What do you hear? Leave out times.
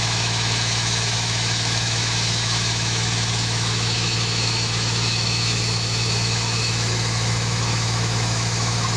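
Farm tractor engine running at a steady speed, driving a sawmill bench. It makes an unchanging low drone.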